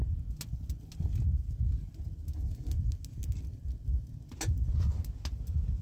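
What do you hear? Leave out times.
Wood campfire crackling, with sharp pops and snaps now and then, under a strong, uneven low rumble of wind buffeting the microphone.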